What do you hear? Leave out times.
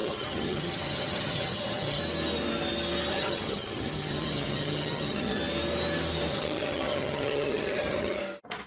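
Table saw running and cutting plywood on a crosscut sled, its steady motor hum overlaid by a harsher cutting noise that swells in three stretches as the blade passes through the wood.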